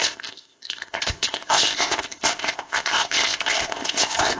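Foil trading-card pack wrapper being torn open and crinkled by hand: after a brief lull, a dense run of sharp crackles and rustles from about a second in.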